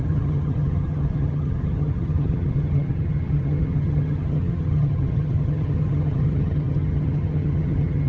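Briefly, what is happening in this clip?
Steady jet engine and airflow rumble heard inside the cabin of an Airbus A319-100 in flight shortly after takeoff, deep and even, with faint steady whines above it.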